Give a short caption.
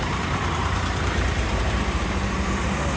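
Vintage tractor engines chugging steadily as tractors drive past one after another.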